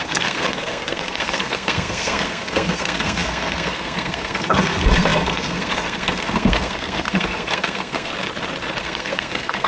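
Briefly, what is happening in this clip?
Steady rain pattering on the roof and windows of a car, heard from inside the cabin.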